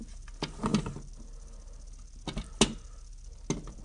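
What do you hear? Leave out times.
Hands handling a plastic fire alarm pull station and a screw: irregular small clicks, taps and scrapes.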